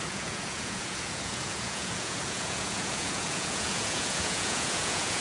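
Water of a small waterfall rushing over rock ledges: a steady, even rush.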